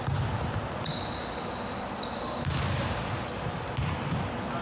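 Basketball bouncing on a hardwood court: a handful of separate thuds, the loudest nearly three seconds in, with short high sneaker squeaks between them.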